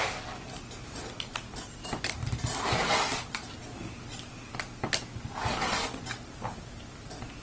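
Rotary cutter blade rolling through several layers of fabric and batting against a cutting mat, in rough hissing strokes about three seconds apart, going back over the thick layers to cut them through, with small clicks and taps of the ruler and cutter between strokes.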